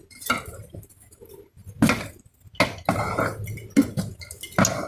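Metal spoon knocking and scraping against a metal cooking pot while scooping cooked rice: a few sharp clinks about a second apart, with quieter scraping between them.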